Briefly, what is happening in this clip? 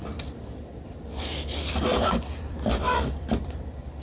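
A few irregular crunching steps in snow, over a low steady rumble.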